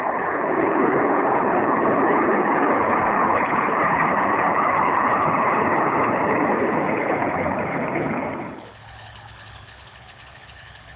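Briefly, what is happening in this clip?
A 15-inch gauge miniature train running close by.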